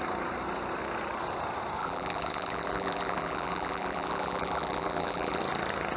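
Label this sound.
go-kart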